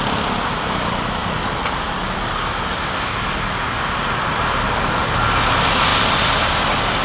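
Steady road traffic noise with a low, even engine hum underneath.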